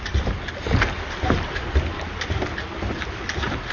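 Footsteps on the wooden planks of a pier deck, faint irregular knocks, over a low rumble of wind on the microphone.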